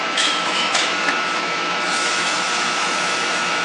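Water on a hot, freshly arc-welded bushing, sizzling as it turns to steam. Two brief hisses come near the start, then a steadier hiss from about two seconds in.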